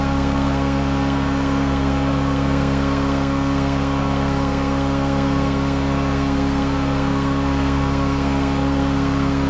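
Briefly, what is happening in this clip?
Small gas engine of an Earthquake chipper-shredder running steadily at a constant speed, a loud, even drone.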